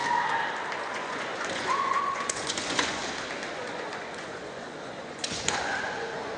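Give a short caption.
Kendo fencers' kiai.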